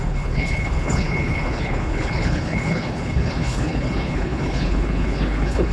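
Wind rumbling on the microphone, a steady low, gusting noise, with faint short high chirps over it.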